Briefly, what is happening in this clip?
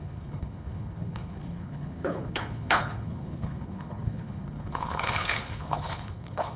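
A few sharp knocks as metal pruning shears and a plastic tub are set down on a wooden tabletop.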